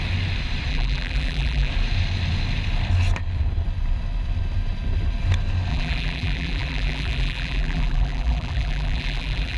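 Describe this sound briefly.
Zip-line trolley running along the steel cable with a steady hiss that swells and eases, over a heavy low rumble of wind buffeting the helmet-mounted camera's microphone.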